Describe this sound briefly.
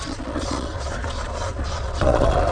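Sur-Ron Light Bee X electric dirt bike's motor whining as it rides a dirt trail.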